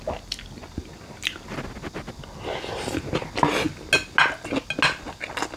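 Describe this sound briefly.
Close-miked wet chewing and mouth sounds of someone eating beef bibimbap, many small irregular smacks and clicks, with a wooden spoon scraping and scooping in the bowl.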